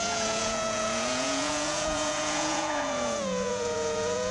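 FPV quadcopter's motors and propellers whining in strong steady tones that slide with the throttle, dipping about three and a half seconds in. A drift car's engine revs underneath, with a hiss of tyre noise.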